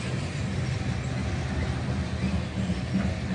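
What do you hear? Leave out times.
Loaded freight train of covered hopper cars rolling past at close range: a steady rumble of steel wheels on rail, with a few sharp clanks and clicks.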